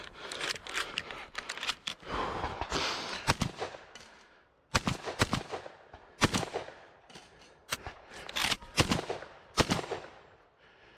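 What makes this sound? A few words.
shotgun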